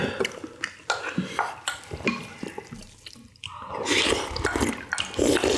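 Samgyetang broth being slurped straight from ceramic bowls, with several short clicks and clinks of utensils against the bowls.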